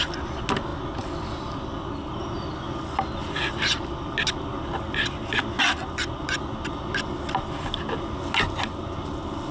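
Knife slicing raw meat on a wooden cutting board: the blade scrapes through and knocks against the board in short, sharp, irregular clicks.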